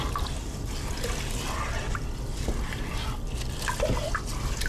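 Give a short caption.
Uncooked long-grain rice and cold water being stirred in a multi-cooker's inner pot with a plastic rice spoon: water swishing, with small drips and splashes.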